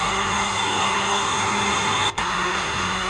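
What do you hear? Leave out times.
Onboard sound of a single-seater racing car's engine at high revs, pitch climbing and stepping back at each quick upshift.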